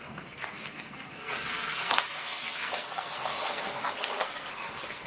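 Rain falling steadily while a car drives past on the wet road, its tyres hissing and swelling as it passes, with a sharp click about two seconds in.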